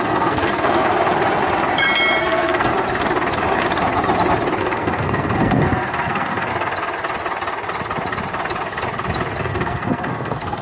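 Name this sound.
tractor engine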